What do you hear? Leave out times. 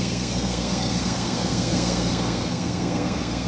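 Fire engine's engine running steadily, a constant low drone under an even hiss.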